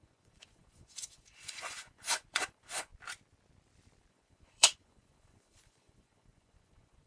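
Plastic screw-top lid of a slime jar being twisted off: a run of short scraping, clicking strokes over about two seconds, then a single sharp click about five seconds in.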